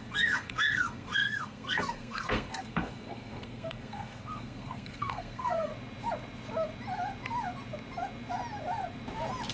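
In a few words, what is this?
puppy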